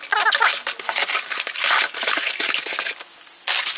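Box cutter slitting the packing tape on a cardboard box, a run of irregular scratchy rasps, then the flaps coming open and plastic air-pillow packing crinkling near the end.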